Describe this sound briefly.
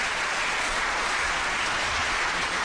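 Concert-hall audience applauding steadily.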